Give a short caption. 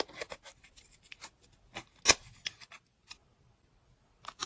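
Hands handling a plastic keychain charm and clear plastic packaging bags.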